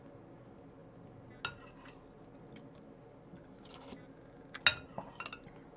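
A spoon clinking against a plate of oatmeal while eating: one sharp clink about one and a half seconds in, then the loudest clink near five seconds, followed by a few lighter taps.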